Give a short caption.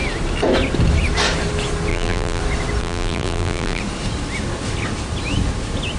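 Small birds chirping on and off.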